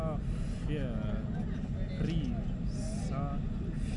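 Steady low rumble of an airliner cabin on the ground, with voices talking in the background.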